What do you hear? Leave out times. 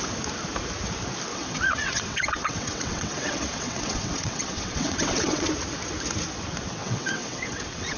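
A flock of parrots, mostly galahs with a few crimson rosellas, feeding at a backyard station and giving short scattered calls.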